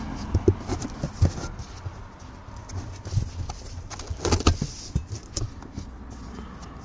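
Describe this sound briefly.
Hands rummaging in a cardboard box of foam inserts and plastic-wrapped parts.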